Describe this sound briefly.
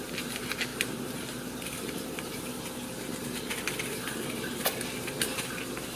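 Ragdoll kittens suckling at their mother: soft, scattered wet clicks and smacks over a steady low hum.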